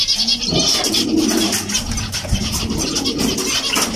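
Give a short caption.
Aviary birds calling: many short, high zebra finch chirps over repeated, wavering low cooing from a dove.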